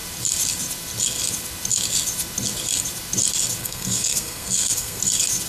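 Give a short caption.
A few faint handling knocks.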